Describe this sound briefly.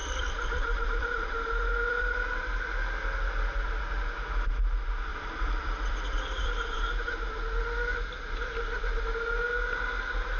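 Electric indoor go-kart's motor whining at speed, its pitch rising and falling as the driver accelerates and lifts, with a few short tyre squeals.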